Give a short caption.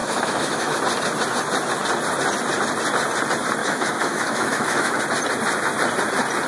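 Belt-driven stationary hay baler running, a dense, fast mechanical clatter that keeps up steadily.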